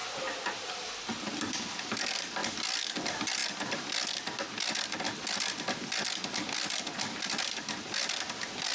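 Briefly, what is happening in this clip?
Hand ratchet wrench clicking in repeated strokes as it tightens the nut on the bolt of a newly fitted rear trailing-arm bushing.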